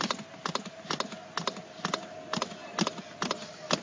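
CPR training manikin under rapid chest compressions: a quick, even run of sharp plastic clicks as the chest is pushed down and springs back.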